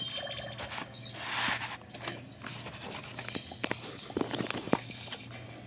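Paper cutout figures being handled and shuffled over carpet: rustling paper with scattered light taps and clicks, and a louder rustle about a second in.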